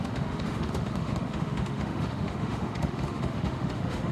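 Vintage stationary engine running: a steady low chugging with rapid, slightly uneven clicking, several clicks a second.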